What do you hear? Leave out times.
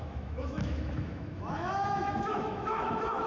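Indoor football match in a large echoing hall: players shouting and calling to each other, with occasional thuds of the ball being kicked or bouncing.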